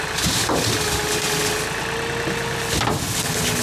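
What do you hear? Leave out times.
Engine of a snow-scooping loader running steadily.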